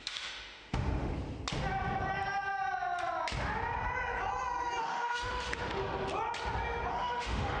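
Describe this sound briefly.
Kendo sparring.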